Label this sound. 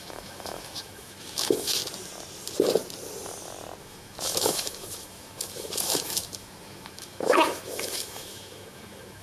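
dog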